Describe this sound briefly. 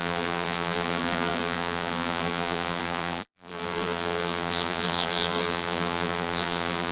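Steady rush of a cascading waterfall.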